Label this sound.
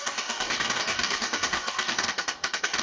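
BB gun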